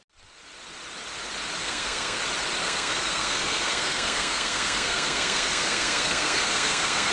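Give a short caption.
Steady, even hiss of outdoor night ambience heard from inside a tent.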